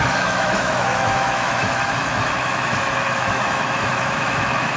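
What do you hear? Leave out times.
Farm tractor's diesel engine running steadily while its front-loader grab handles the felled trees.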